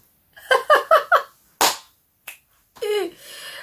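A woman laughing in a few short bursts, then a single sharp snap or clap a little under two seconds in, and a brief falling vocal sound near the end.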